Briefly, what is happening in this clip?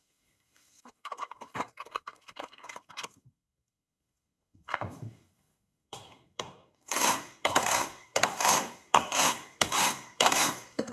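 Metal clinks, rattles and knocks from hands and tools working on a chainsaw's guide bar and chain while the chain is fitted and tensioned.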